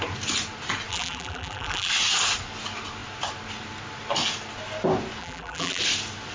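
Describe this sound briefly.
Thin plastic protective bag rustling and crinkling as hands pull it off a flat-screen monitor panel. It comes in short handling bursts with a few light knocks.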